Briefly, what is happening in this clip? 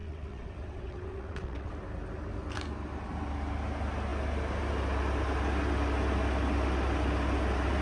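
Ford F-150's 2.7 EcoBoost twin-turbo V6 idling steadily through its stock exhaust, muffler still fitted.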